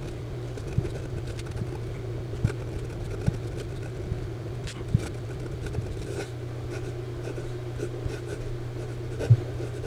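A fountain pen's #6 Jowo steel nib, medium grind, writing on Clairefontaine 90 gsm paper: faint scratching of the nib across the paper, with a few small ticks as the nib lifts and touches down.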